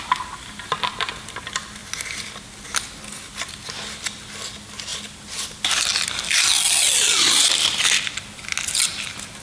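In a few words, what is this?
cardboard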